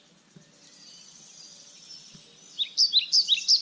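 Songbird singing: a quieter stretch, then, nearly three seconds in, a loud run of quick, sharp falling chirps, several a second.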